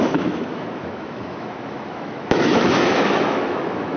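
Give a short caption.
Phantom Fireworks 'Da Bomb' 500-gram nine-shot repeater cake firing.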